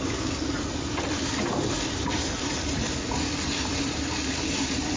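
Shredded boiled chicken sizzling as it hits hot oil and spices in a non-stick frying pan, stirred with a silicone spatula, with a few light scrapes.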